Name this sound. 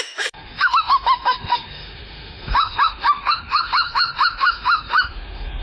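goose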